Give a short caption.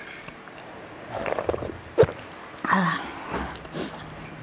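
Small eating and handling noises at a meal table.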